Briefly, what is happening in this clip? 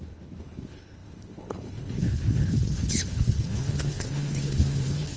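Masala-coated sardines sizzling on a wire grill over a wood fire, a fine crackling hiss with a few sharp pops.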